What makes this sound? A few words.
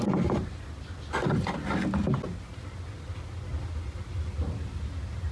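handling noise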